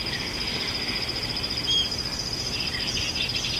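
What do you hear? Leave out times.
A steady high-pitched insect drone, with many short bird chirps and calls scattered over it.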